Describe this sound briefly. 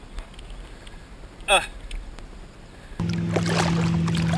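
A man's single short grunt over quiet background sound.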